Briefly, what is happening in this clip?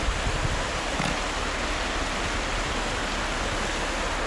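Wind blowing over the microphone.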